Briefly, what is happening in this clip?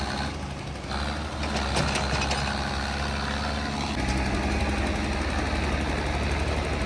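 Diesel tractor engines running hard under load, as in a tractor tug-of-war.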